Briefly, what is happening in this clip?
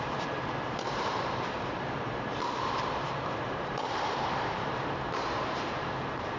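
Tennis rally.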